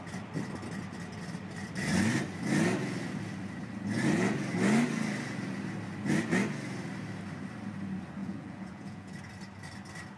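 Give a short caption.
Classic car's engine idling, heard from behind at the exhaust, with repeated throttle blips.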